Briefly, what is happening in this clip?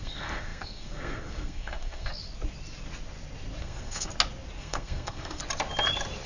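Scattered faint clicks and knocks of metal on metal as a stuck cylinder block is worked loose by hand on a Yamaha 125Z two-stroke engine.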